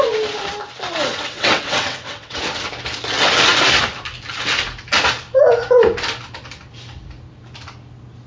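A woman's excited whoop trailing off, falling in pitch, then a plastic bag crinkling and rustling as it is handled, loudest about three and a half seconds in, with a short high vocal sound about five and a half seconds in.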